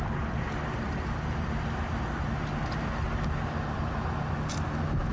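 Steady low rumble with a faint hum running under it, and one small sharp click about four seconds in.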